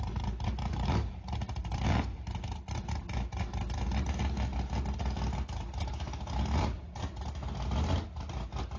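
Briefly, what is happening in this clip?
A mud-racing vehicle's engine running loud, with many sharp clicks and knocks scattered through it.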